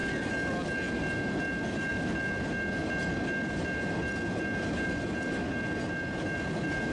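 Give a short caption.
Ore hopper cars of an iron-ore train rolling past in a steady rumble, most of them running empty. A steady high-pitched tone sounds over the rolling noise.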